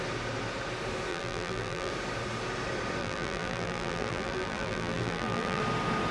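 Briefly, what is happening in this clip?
Electric locomotive standing at the platform with its machinery running: a steady hum of cooling fans with a steady high whine over it. Before that, a freight train's wagons roll past with a steady rumble and hiss.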